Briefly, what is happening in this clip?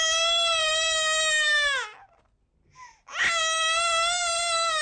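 Eight-month-old baby crying hard.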